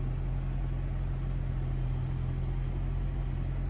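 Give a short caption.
Car cabin noise while driving slowly on a slushy, snow-covered road: the engine and the tyres on slush make a steady low drone.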